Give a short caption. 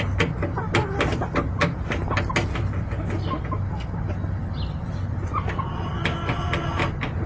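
Backyard hens clucking.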